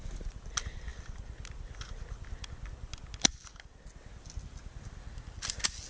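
Steady low rumble of handling and wind noise on a hand-held camera's microphone, with scattered small clicks and one sharp crack a little over halfway through.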